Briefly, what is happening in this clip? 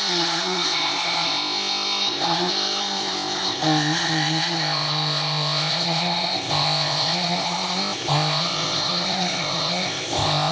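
Maestro MT 6500 two-stroke chainsaw running at a steady high pitch.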